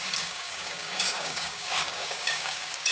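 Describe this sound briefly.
Blue crab pieces in their shells sizzling in hot oil in a large pan while a metal spoon stirs them, with irregular clicks and scrapes as the spoon and shells knock together.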